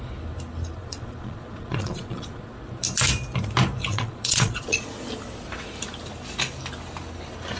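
Screw cap of a large sangria bottle being twisted open by hand, giving a run of small sharp clicks and cracks. The loudest come about three, three and a half and four and a half seconds in.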